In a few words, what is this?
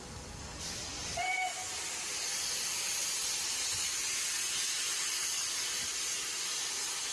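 steam locomotive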